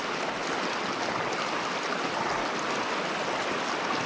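Shallow, rocky mountain river rushing over stones in a riffle: a steady, even rush of running water.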